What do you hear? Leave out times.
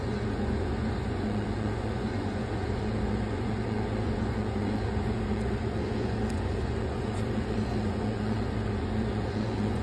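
Steady low mechanical hum with an even hiss, like a running fan or appliance.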